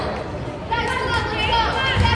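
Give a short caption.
Basketball dribbled on a hardwood gym floor.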